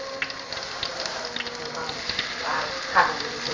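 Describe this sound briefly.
Corn fritter batter deep-frying in hot oil in a wok: a steady sizzle with dense crackling.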